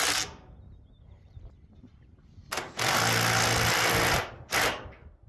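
Cordless impact driver driving a hex lag bolt into a timber base. It runs in three spurts: a short one near the start, a longer hammering run of about a second and a half in the middle, and a short final burst.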